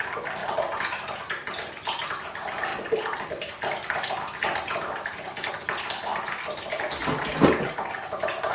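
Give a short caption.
Thin stream from a bathtub faucet running and splashing steadily onto the bottom of an empty tub.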